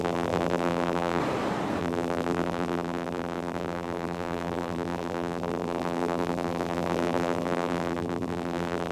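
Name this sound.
ocean waves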